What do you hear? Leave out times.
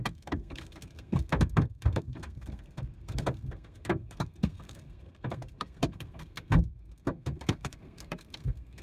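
Hailstones hitting a vehicle's windshield and body, heard from inside.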